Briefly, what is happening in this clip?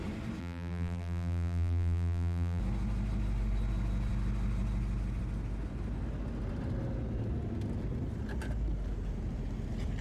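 A 1970 Chevelle SS's LS5 454 big-block V8 running under way, heard from inside the car.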